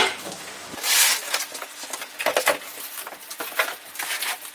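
Cardboard carton being handled and its flaps pulled open: irregular rustling and scraping, with a louder scrape about a second in.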